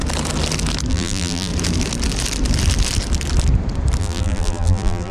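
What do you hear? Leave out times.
Plastic bags crinkling and a canvas tote rustling as hands rummage through it and pull out wrapped pastries, over a steady low background rumble.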